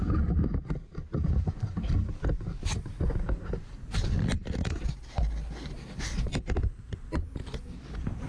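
Handling noise: irregular clicks, knocks and scrapes as hands work at the lines of a plastic fuel tank and the camera is picked up and set back down on the floor, with low rumbling from the camera being handled.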